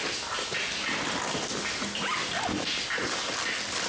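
Footsteps and the rustle of a handbag being picked up and opened, with a short high squeak about two seconds in.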